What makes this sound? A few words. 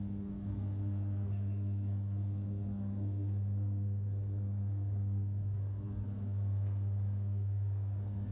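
aircraft engine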